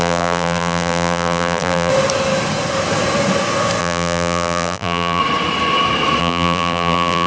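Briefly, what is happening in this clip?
A Berlin S-Bahn electric train runs past along the platform with a loud rumble. After a cut, a DB regional electric multiple unit accelerates away, its traction motors whining up in pitch as it fades into the distance.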